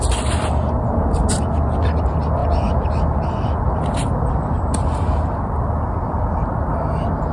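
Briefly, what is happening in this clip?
Outdoor background noise: a steady low rumble with scattered faint clicks and rustles.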